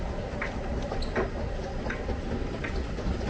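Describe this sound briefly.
Steady low rumble of a moving escalator in a railway station, ridden up to the platform.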